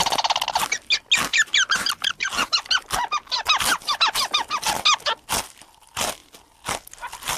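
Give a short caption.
A flock of fowl calling: many short calls that each drop in pitch, overlapping each other.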